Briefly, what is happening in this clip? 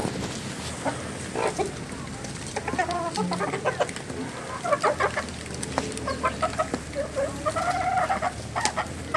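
A flock of domestic chickens, hens with a rooster, clucking in short, scattered calls while pecking at scattered feed.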